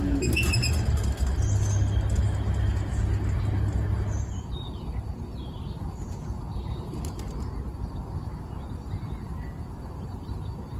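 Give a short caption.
Level crossing barriers finishing their rise with a low motor hum that fades out.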